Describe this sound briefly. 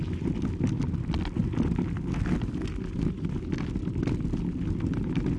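Low rumble and crackle of handling and wind noise on a handheld camera's microphone as it is carried along.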